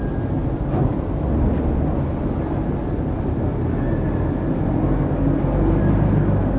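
A steady low rumble, like traffic or machinery, with a faint click about a second in.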